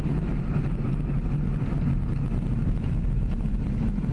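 Steady low rumble inside the cabin of a slowly driven car: the freshly rebuilt Chrysler 2.7 V6 running gently under light load while still cold, with tyre and road noise.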